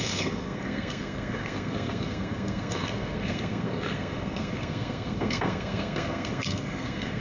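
Eating with the hand: fingers squishing and mixing rice on a stainless-steel plate, with chewing and a few sharp clicks of fingers against the plate. A steady low rumble runs underneath.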